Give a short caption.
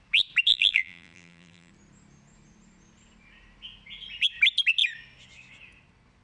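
Caged red-whiskered bulbul singing.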